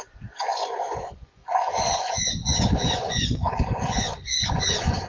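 A cow being hand-milked into a glass: milk squirting into the glass in short spurts, roughly one a second, with brief gaps between them.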